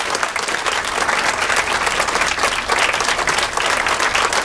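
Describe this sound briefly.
Audience applauding.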